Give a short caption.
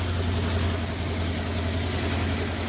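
Freight train of covered hopper cars rolling past: a steady low rumble of steel wheels on rail, with scattered clacks as the wheels cross the rail joints.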